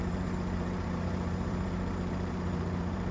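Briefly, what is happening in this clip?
GO Transit MP40PH-3C diesel locomotive idling: a loud, steady low engine hum with a deeper throb underneath.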